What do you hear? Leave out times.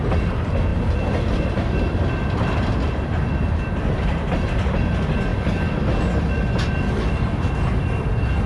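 CSX freight train rolling past: a steady low rumble of the cars with occasional wheel clicks over the rail joints.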